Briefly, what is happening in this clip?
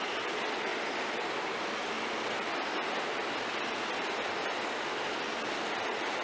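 New York City subway train running past an underground platform, a steady rumble and rattle of its steel wheels on the track.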